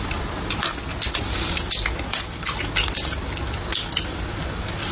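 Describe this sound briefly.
Close-miked biting and chewing of a braised duck head, with frequent short crunchy clicks and wet mouth sounds as the bones and skin are worked.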